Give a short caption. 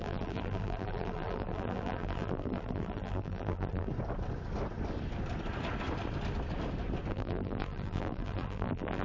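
Wind buffeting the microphone on an open boat at sea: a loud, steady rumble with no letup.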